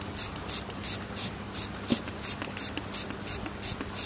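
Plastic trigger spray bottle pumped rapidly, each squeeze giving a short hiss of mist, about three sprays a second.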